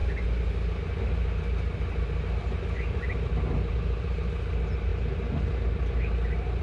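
Motor vehicle engine running steadily, a continuous low hum.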